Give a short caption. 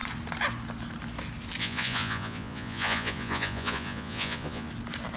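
Long latex modelling balloon being twisted and handled into a balloon dog: scattered short rubbery squeaks, creaks and crinkles. A steady low hum runs underneath.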